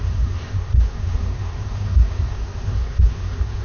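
Steady low hum, with three dull low thumps about a second apart.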